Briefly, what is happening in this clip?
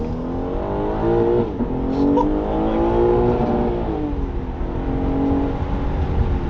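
BMW G80 M3's twin-turbo S58 inline-six, fitted with an aftermarket midpipe, heard from inside the cabin under hard acceleration.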